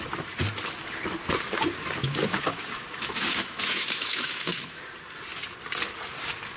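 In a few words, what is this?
footsteps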